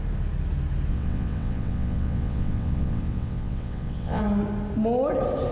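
Steady high-pitched insect chirring in the background over a low hum. A short voiced sound comes twice, about four and five seconds in.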